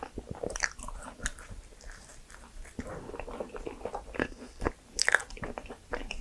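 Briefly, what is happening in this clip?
A person biting and chewing biscuit choux: crisp crunches as the cookie-crusted choux shell breaks, with softer wet chewing of the cream filling between the crunches.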